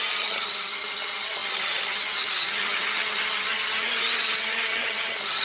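X550AIOP quadcopter's electric motors and propellers running in flight over a steady hiss, a whine whose pitch wavers slightly up and down with the throttle.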